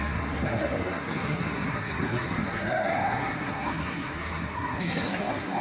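An emergency vehicle's siren wailing, its pitch falling, then rising and holding, before it cuts off about five seconds in. Underneath runs steady road noise.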